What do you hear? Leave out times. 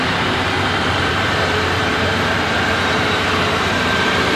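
Heavy diesel machinery running steadily, a low engine drone with a faint high whine over it, while the mobile crane holds the lifted excavator.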